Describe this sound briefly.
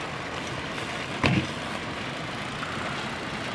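BMX bike riding over concrete beside splashing fountains: a steady rushing noise of tyres and water.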